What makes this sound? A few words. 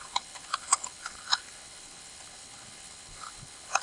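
keyboard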